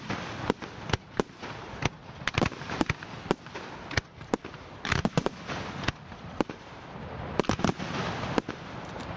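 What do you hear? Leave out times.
Fireworks display.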